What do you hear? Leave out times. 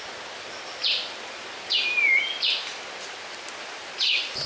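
Outdoor nature ambience.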